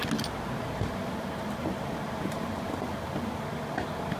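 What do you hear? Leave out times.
Handling noise from someone moving about with a handheld camera: scattered clicks and knocks over a steady faint background.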